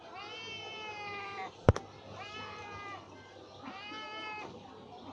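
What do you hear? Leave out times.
A kitten meowing over and over.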